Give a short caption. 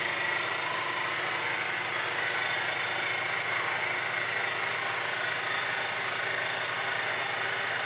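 Milling machine running steadily while a half-inch four-flute carbide end mill side-mills a cast iron lathe cross slide: a continuous cutting sound over the spindle drive's steady hum.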